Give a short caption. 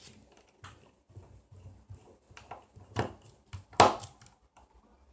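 Irregular small clicks and taps of a precision screwdriver and tiny screws against the phone's plastic frame and a plastic parts box as the back frame is screwed together.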